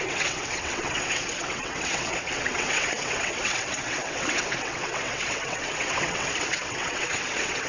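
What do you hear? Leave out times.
Shallow floodwater sloshing and splashing over a steady rushing hiss, with small scattered splashes throughout.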